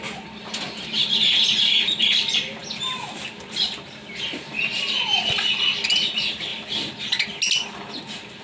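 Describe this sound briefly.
Budgerigars chirping in quick runs of short, high notes.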